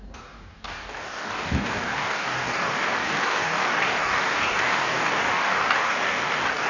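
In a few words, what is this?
audience applause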